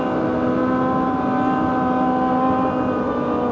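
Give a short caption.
Motorcycle engines running at a steady cruising pace in a large group ride.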